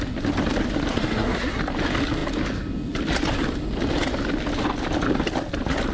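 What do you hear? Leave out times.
Santa Cruz Nomad mountain bike descending a rocky trail, heard from a camera mounted on the rider: tyres rolling over rocks and dry leaves, with constant rattling and knocks from the bike, and wind on the microphone.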